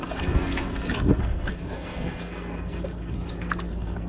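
Water trickling and splashing beside the boat in a concrete lock chamber, with many small scattered splashes and a louder swell about a second in, over a steady low hum.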